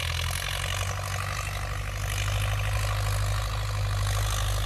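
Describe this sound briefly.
Diesel engine of a Belarus MTZ tractor running steadily under load while tilling soil, growing louder as the tractor comes closer.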